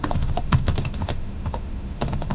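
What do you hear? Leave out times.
Typing on a computer keyboard: quiet, irregular keystrokes coming in short runs.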